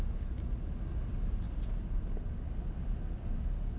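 Steady low road and engine rumble inside a moving vehicle's cabin.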